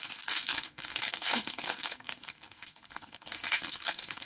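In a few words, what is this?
card pack wrapper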